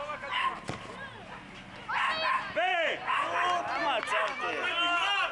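Several voices shouting and calling across an outdoor football pitch, loudest in the second half. A single sharp thump about half a second in.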